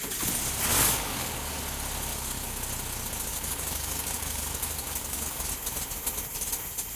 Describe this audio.
1970 VW Bug Engine Cranking
Using a Zoom H2n to record the sound of my 1970 VW Beetle as I started it. It hadn't been started in a couple of months and needed extra cranking.
Bug, engine, starting, VW